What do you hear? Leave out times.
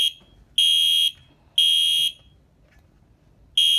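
Wheelock MIZ fire alarm horn sounding in alarm, set off from a manual pull station, in a temporal-3 pattern.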